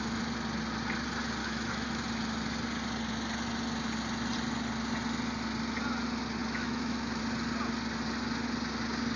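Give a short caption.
Heavy diesel site machinery engine running steadily at constant speed, with an unchanging low hum.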